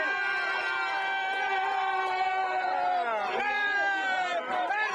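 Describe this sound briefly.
A crowd of political supporters cheering and shouting, many voices at once.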